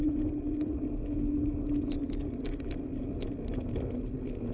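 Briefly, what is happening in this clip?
Mountain bike riding on pavement.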